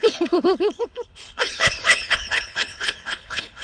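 Hearty, high-pitched laughter: a run of 'ha-ha-ha' bursts in the first second, then a longer stretch of quicker laughing.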